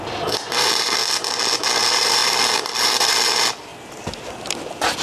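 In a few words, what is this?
welding arc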